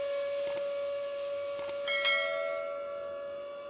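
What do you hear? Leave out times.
Small DC motor of a toy drilling rig running with a steady whine.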